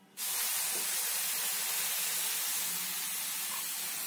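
Water poured into a hot pan of dry-roasted semolina (sooji), hissing as it hits the hot grains and pan and turns to steam. The hiss starts suddenly about half a second in and stays steady.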